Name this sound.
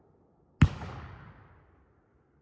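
firework cake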